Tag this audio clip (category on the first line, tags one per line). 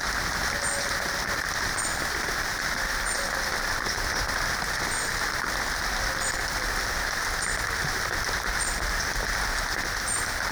Soundscapes > Nature
nature
phenological-recording
data-to-sound
field-recording
modified-soundscape
alice-holt-forest
sound-installation
natural-soundscape
weather-data
raspberry-pi
soundscape
artistic-intervention
Dendrophone